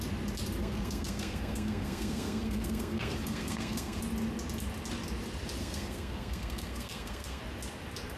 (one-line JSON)
{"title": "London Borough of Southwark, Greater London, UK - Construction Work at Blackfriars Bridge, Leaking Pipe", "date": "2013-02-01 13:32:00", "description": "Similar to previous recording but from a different position and with microphone focused on a leaking pipe.", "latitude": "51.51", "longitude": "-0.10", "altitude": "10", "timezone": "Europe/London"}